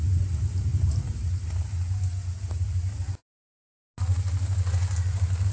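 Heavy rain falling on concrete steps, heard mostly as a steady low rumble. The sound drops out to silence for under a second a little past the middle.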